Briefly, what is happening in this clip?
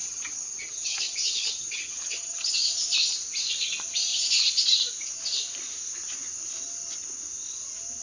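Tropical nature ambience: insects shrilling steadily on one high note.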